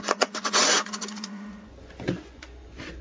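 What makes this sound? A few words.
cordless drill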